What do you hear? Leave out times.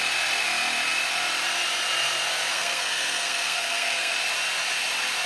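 Power tool running steadily with a high whine, used on the brake line of a homemade spray gun.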